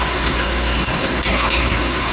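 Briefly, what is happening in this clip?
Metal wire whisk stirring a sour-cream sauce in a stainless steel pot.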